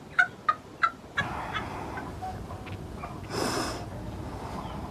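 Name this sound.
human voice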